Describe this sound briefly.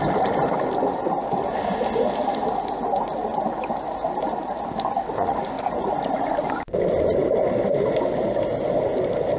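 Underwater sound picked up by a camera in its housing: a steady, muffled rush of water with faint scattered crackles.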